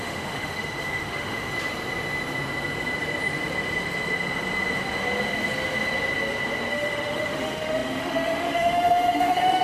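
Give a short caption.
London Overground Class 378 electric train pulling out of the platform.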